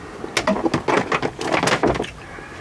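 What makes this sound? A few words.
handling noise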